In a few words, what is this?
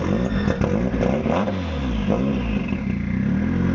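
car engine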